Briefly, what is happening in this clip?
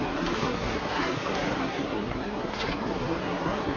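Steady rushing of fast river current, with wind buffeting the microphone.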